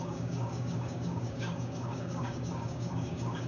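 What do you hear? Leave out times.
Metal ladle scraping and stirring in a wok, with several sharp knocks of the ladle against the pan. A steady hum from the gas burner and kitchen exhaust hood fan runs underneath.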